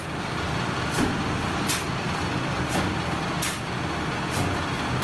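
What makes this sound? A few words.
trowel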